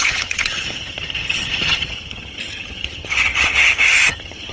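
Spray and water splashing over the deck of a sailboat heeled under sail, coming in bursts: one at the start, a smaller one about two seconds in, and a long loud one that cuts off suddenly near the end.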